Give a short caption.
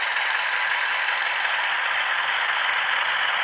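Soundtraxx Econami sound decoder playing a Class 20 diesel's English Electric 8SVT engine through a model locomotive's small speaker: a steady running engine sound, thin, with little bass.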